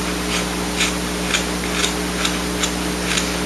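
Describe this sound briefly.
Whittling knife taking small paring cuts in a wooden bird carving.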